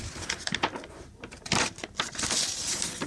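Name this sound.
handling noise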